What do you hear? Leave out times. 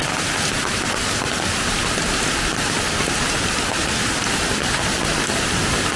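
Steady rain falling, with many individual drops ticking sharply on a nearby surface.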